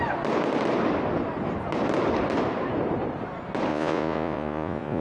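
Aerial fireworks exploding overhead: clusters of sharp bangs about half a second in, around two seconds, near four seconds and just before the end, with a whistling tone trailing off at the very start.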